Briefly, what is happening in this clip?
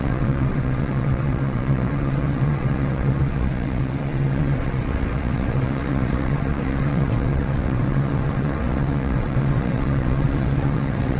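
Car driving at a steady speed: a steady low drone of engine and tyre noise, heard from inside the car.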